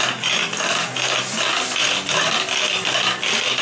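Wooden rolling pin rolled back and forth over dough on a floured wooden table, a rough rolling stroke about two to three times a second.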